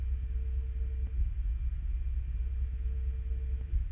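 Steady low background rumble with a faint, thin hum above it.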